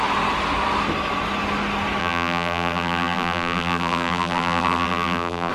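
Robot vacuum cleaner running: a steady whirring hiss with a low hum underneath that stops about five seconds in.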